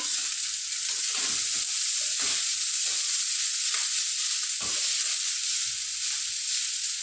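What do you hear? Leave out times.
Fried rice sizzling in a stainless steel wok on a gas burner while a spatula stirs and scrapes it, with irregular clinks and knocks of the spatula against the pan.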